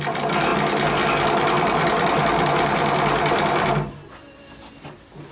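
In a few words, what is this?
sewing machine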